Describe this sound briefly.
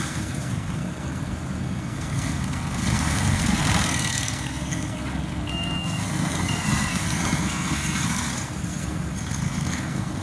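Kubota compact track loader with a forest mulcher head working, its diesel engine a steady low drone under load.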